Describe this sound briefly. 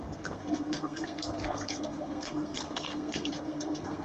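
Tofu slices frying in oil in a frying pan: faint, irregular crackling and spitting of the hot oil, over a faint steady hum.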